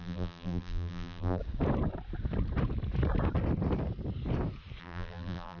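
Wind buffeting the microphone in a dense low rumble, mixed with frequent rustles and knocks from the fish and landing net being handled.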